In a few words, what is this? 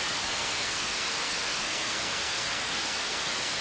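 rocket engine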